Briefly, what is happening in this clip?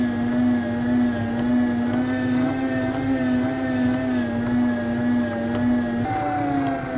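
Electric meat grinder's motor running steadily with a slightly wavering hum as it grinds chocolate-coated wafer cookies.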